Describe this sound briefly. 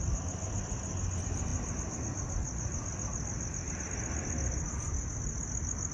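Crickets trilling without a break in one high, steady pitch, with a low rumble underneath.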